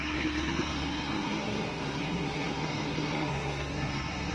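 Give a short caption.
SDLG mini excavator's diesel engine running steadily while it digs and moves soil, the note shifting abruptly a few times.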